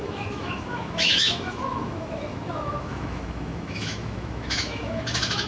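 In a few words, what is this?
compression tester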